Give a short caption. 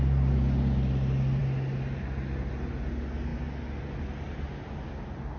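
Road traffic going by, a deep rumble with a low engine hum that swells and fades.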